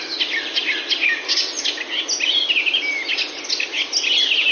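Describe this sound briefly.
Birds chirping and singing in quick, repeated chirps and trills. They are busy in spells.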